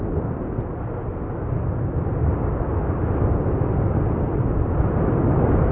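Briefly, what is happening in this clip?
Lava fountaining from a fissure-eruption vent at Fagradalsfjall.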